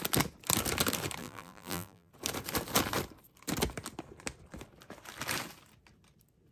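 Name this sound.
snack bag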